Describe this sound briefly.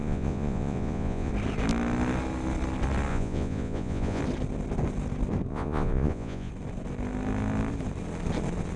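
Enduro motorcycle engine heard from on board, its pitch rising and falling again and again as it revs up and shifts through the gears.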